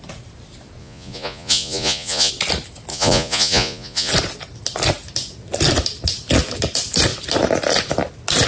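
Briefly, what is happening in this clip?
Glossy slime being squeezed and stretched by hand.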